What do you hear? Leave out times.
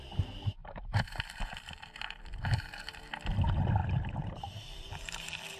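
Muffled underwater gurgling and water movement, swelling and fading, with scattered short knocks, as a diver works among the rocks and gravel of a creek bed.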